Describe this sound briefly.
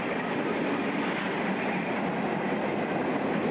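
Diesel-hauled freight train passing at speed, the locomotive's engine and the wagons running by in one steady, loud noise.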